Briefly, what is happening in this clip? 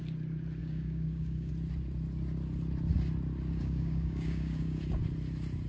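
A motor running steadily with a low, even hum, starting abruptly.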